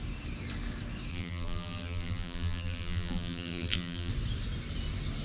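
Steady high-pitched insect trill, such as crickets, over a low outdoor rumble, with a single sharp click about four seconds in.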